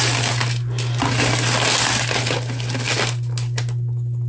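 Crinkling and rustling of packaging as the next pieces of jewelry are taken out, with a sharp tap about a second in. The rustling fades about three seconds in, leaving a steady low hum.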